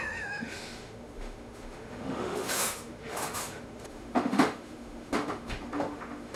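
Metal baking pans clattering and knocking as they are pulled out and handled, in a series of separate clanks spread over the last few seconds.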